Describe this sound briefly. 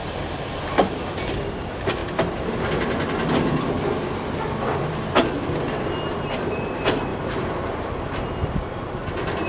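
Freight train of tank cars rolling past.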